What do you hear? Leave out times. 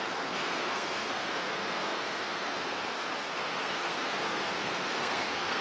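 Steady rushing roar of a rough, storm-driven sea breaking on a rocky shore, with strong wind, unchanging throughout.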